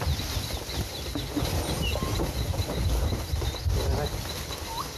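Rural outdoor ambience: a rapid high chirping, about five chirps a second, fainter after the first second, over an uneven low rumble with a few soft knocks.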